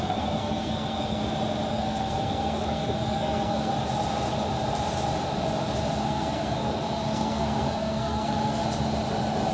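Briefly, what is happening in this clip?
Kawasaki C151 metro train with permanent-magnet synchronous traction motors running along the line, heard on board.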